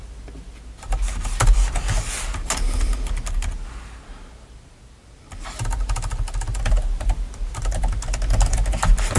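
Typing on a computer keyboard: quick runs of key clicks in three bursts, with a short pause just before the middle.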